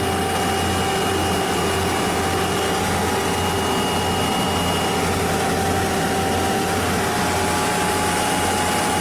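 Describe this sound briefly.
Kohler 60RZG standby generator's GM 5.7-litre V8 gas engine running steadily at its rated 1800 rpm, with the alternator turning.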